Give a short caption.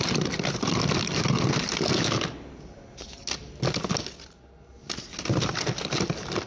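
Small plastic-packaged cosmetics clattering and rattling against each other as they are handled in a box, with crinkling of packaging, in irregular spells broken by a couple of short pauses.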